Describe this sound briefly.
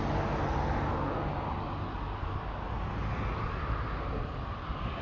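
Wind rushing over the microphone of a moving road bike, with tyre and traffic noise as cars pass in the oncoming lane.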